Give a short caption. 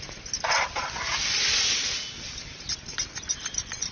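Metal spoon clinking and scraping against a small glass bowl as hot sugar syrup is stirred into red food colouring.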